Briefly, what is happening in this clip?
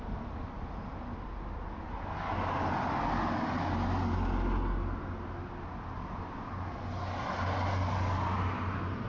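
Road traffic passing on a city street: a steady low rumble with several vehicles swelling past one after another.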